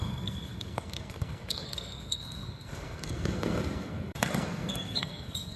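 Indoor soccer on a gym floor: sneakers squeaking in short high squeaks, with the thuds of the ball being kicked. The loudest thud comes about four seconds in.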